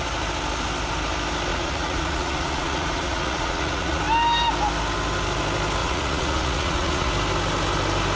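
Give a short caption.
Steam-hauled train running.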